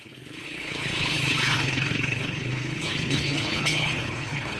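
A motor vehicle's engine idling close by, a steady low hum that builds over the first second and then holds.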